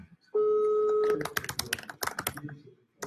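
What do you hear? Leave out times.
Ringback tone of an outgoing phone call ringing out.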